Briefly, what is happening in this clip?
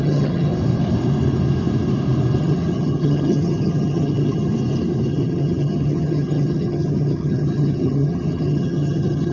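Scattered light metal clinks.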